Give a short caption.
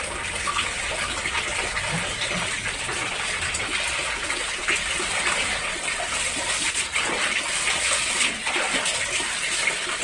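Water running steadily, like a tap gushing.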